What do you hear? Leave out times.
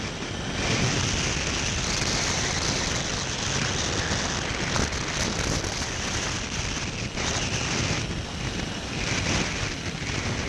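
Wind rushing hard over the microphone, with the zipline trolley running along the steel cable at speed.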